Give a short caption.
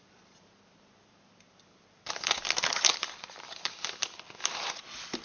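Small clear plastic zip bag crinkling as it is handled in the hands.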